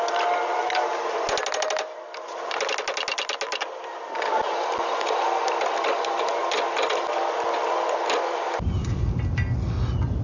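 Rapid metallic clicking and rattling in short runs about a second long, with scattered clinks between, as a pickup's front steering knuckle and ball joint hardware are worked by hand.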